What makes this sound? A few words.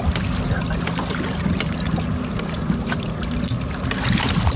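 splashing fish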